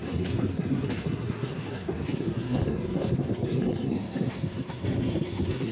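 Passenger coaches rolling slowly over yard track: a steady wheel-on-rail rumble with scattered clicks and clatter as the wheels cross rail joints and switches, and a faint high wheel squeal in the middle.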